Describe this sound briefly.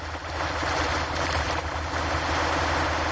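Ocean surf breaking and washing on a shore.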